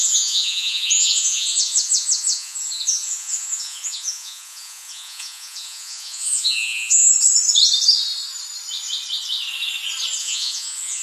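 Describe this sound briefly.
Songbirds singing.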